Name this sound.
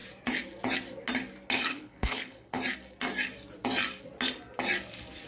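ladle stirring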